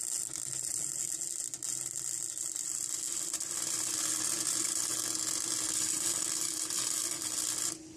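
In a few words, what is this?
welder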